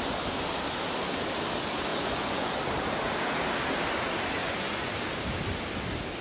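Sea surf rushing steadily, with a low, uneven rumble of wind on the microphone.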